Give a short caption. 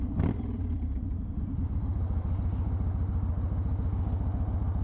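Yamaha Raider's big air-cooled V-twin running as the bike rolls to a stop.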